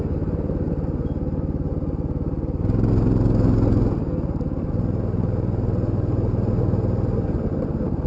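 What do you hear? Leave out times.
Baja 200 motorbike engine running while riding over rough dirt.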